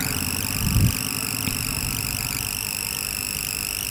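Steady low-level background hum with faint high whining tones, and one soft low thump about a second in.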